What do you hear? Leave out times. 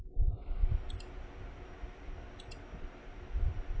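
Scattered sharp clicks, several in quick pairs, over frequent low bumps and a steady hiss.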